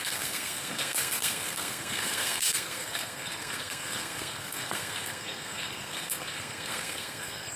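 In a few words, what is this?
footsteps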